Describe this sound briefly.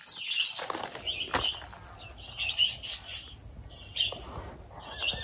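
Songbirds chirping faintly.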